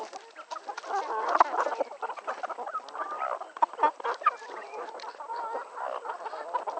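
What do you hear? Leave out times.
A flock of hens clucking continuously, close to the microphone, with scattered sharp taps and knocks mixed in.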